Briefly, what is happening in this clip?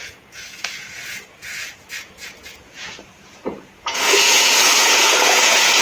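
Double-edge safety razor scraping through lathered stubble in several short, faint strokes.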